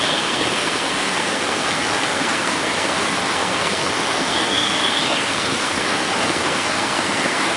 種瓜坑, 桃米里 Puli Township - Stream and Birds
Stream and Birds, In the woods
Zoom H2n MS+XY